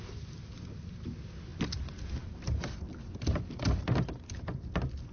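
Irregular knocks and clicks of gear being handled on a plastic kayak, bunched in the middle and near the end, over a steady low rumble.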